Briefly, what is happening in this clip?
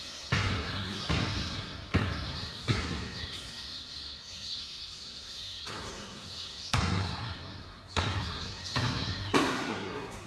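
A basketball bouncing on a bare concrete floor in a large, echoing garage bay.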